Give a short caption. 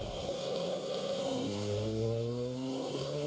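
2016 Triumph Speed Triple's 1050 cc inline three-cylinder engine revving on a dyno, rising in pitch and dropping back several times.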